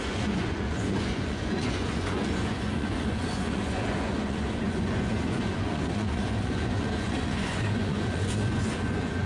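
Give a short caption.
Freight cars of a passing train rolling on steel rails.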